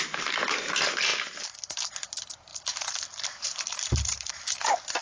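Clear plastic packaging crinkling and crackling as gloved hands handle a sealed pack of burner electrodes, with one dull thump about three and a half seconds in.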